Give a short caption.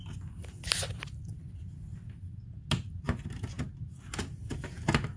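Irregular sharp clicks and knocks of hard plastic: a Nissan Rogue front grille being pressed into a painted bumper cover, its clips and tabs snapping and seating, over a low steady hum.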